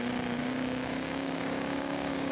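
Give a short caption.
Chevrolet Silverado's turbocharged Duramax diesel engine under full load pulling a sled.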